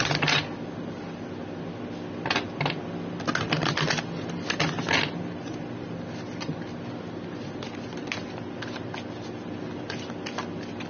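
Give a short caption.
A deck of oracle cards shuffled by hand.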